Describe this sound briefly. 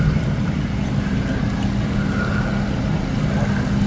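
Steady low hum of a motorboat engine running out on the water, with a constant drone and faint higher sounds over it.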